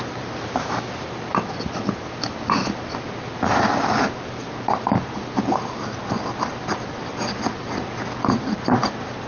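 Wooden toy train track pieces clicking and knocking together as they are handled and fitted, in a scattered handful of light taps with the loudest knock near the end. A short rubbing sound comes about three seconds in.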